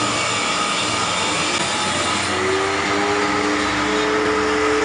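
Electric angle grinder with a sanding disc running and grinding against a painted wooden table rail: a steady, loud motor whine with scraping. About two and a half seconds in, a steadier humming tone joins in.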